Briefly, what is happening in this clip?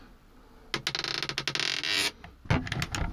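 Wooden cupboard doors and their fittings in a motorhome being handled.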